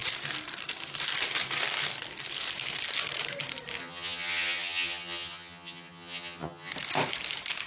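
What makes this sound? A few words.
plastic bag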